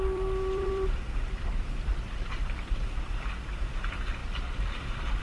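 Water lapping against a kayak on open water, with a steady low wind rumble on the microphone and a few soft splashes or ticks. A steady humming tone sounds for about the first second.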